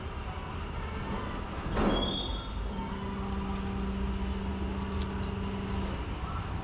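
Heavy truck's diesel engine running at a steady idle, with a single knock about two seconds in and a steady hum joining from about three to six seconds.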